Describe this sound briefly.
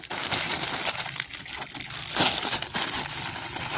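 Thin clear plastic bag crinkling and rustling as fingers handle it and tie it around a branch: a continuous crackle of small crinkles.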